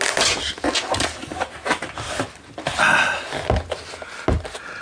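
A cardboard presentation box being opened by hand: the lid scrapes and rubs as it comes off, with scattered soft knocks and a hissing slide about three seconds in, then two low thumps about a second apart.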